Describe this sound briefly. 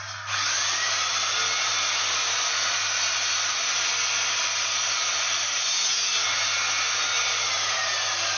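Electric angle grinder cutting a ceramic wall tile.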